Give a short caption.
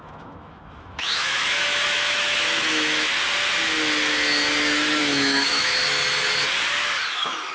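Four quick runs of sharp metal taps, a hammer driving a homemade steel wedge into the top of a new axe handle.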